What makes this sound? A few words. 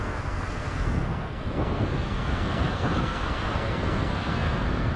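wind and surf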